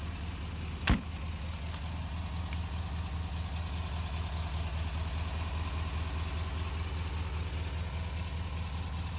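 1967 VW Bus's air-cooled flat-four engine idling steadily with an even low pulse. A single sharp knock about a second in.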